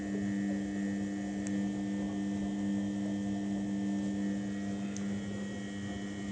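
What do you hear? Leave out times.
Front-loading washing machine running with a steady electric hum.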